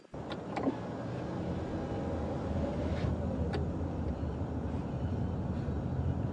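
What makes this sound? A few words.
car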